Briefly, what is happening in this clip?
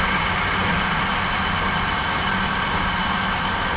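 Hankyu 9300 series electric train running at steady speed, heard from on board.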